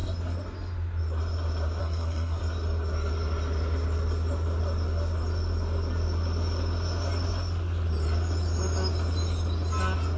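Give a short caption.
Diesel engine of a Komatsu crawler bulldozer running steadily while the dozer pushes gravel and soil, a continuous low drone.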